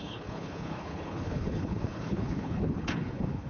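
Outdoor rumble of street traffic and wind buffeting the microphone, low and uneven, with a brief click about two and a half seconds in.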